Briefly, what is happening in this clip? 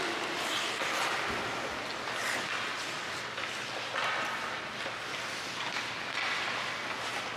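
Hockey rink sound.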